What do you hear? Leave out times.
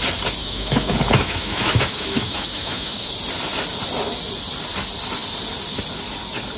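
A steady high hiss throughout.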